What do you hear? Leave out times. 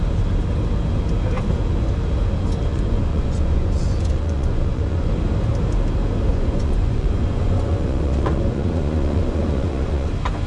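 Cockpit noise of a Bombardier Challenger 605 in its initial climb after take-off: a loud, steady rumble of its two GE CF34 turbofans and the airflow over the nose.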